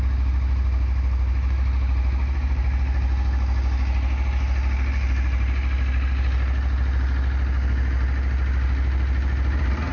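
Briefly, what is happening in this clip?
Suzuki Inazuma GW250's 248 cc parallel-twin engine idling steadily through its twin exhausts just after a start.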